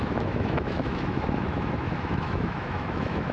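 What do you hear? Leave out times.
Wind buffeting the microphone of a camera riding on a moving road bike, over steady tyre and road noise from the group of bicycles.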